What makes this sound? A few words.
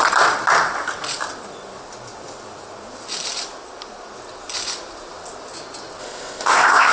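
applause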